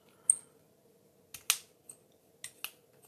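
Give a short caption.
Scattered small sharp clicks and taps of handling a titanium pen as its refill is put back in and its parts are fitted together.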